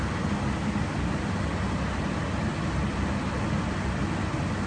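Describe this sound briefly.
Steady airliner flight-deck noise in cruise, the airflow and engine drone heard from inside the cockpit.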